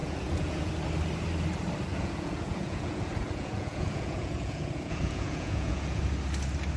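Steady low hum of machinery running, with a few light clicks near the end.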